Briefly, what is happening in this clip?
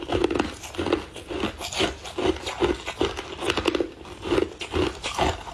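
Hard clear ice being bitten and chewed close to the microphone.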